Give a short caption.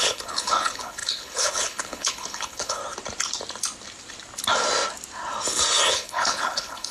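A person biting and chewing mouthfuls of spicy hot-pot food taken up with chopsticks, with wet smacking and clicking mouth sounds coming irregularly.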